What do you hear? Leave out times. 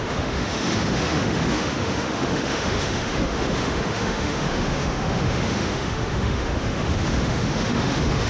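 Whitewater rapids rushing and splashing around a kayak in a constant, heavy roar of water, with wind buffeting the microphone.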